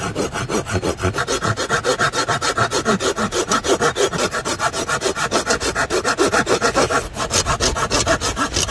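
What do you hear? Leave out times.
A small folding saw cutting through a thin branch with quick back-and-forth strokes, in three runs.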